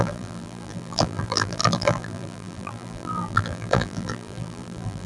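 Computer keyboard keys tapped in short, irregular runs as a login email and password are typed, with a last pair of clicks a little past three seconds in.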